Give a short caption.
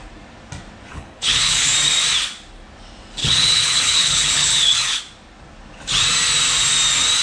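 Cordless drill driving screws into a wooden board on the wall.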